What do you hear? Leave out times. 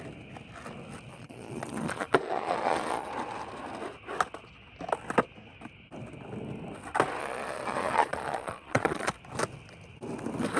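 Skateboard on asphalt and a concrete curb: wheels rolling, with repeated sharp clacks of tail pops, trucks hitting and grinding the curb, and board landings.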